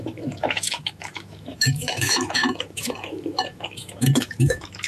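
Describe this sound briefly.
Someone eating a bowl of noodle soup: a spoon clicking and clinking against the bowl, with mouth and eating sounds in between.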